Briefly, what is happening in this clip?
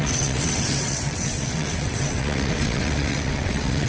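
Freight train's covered wagons rolling past close by: a steady, loud rumble of wheels on rail, with faint high-pitched wheel squeal coming and going.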